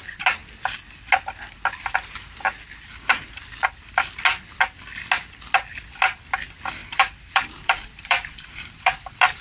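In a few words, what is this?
water buffalo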